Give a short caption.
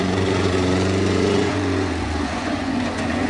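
Tractor engine running.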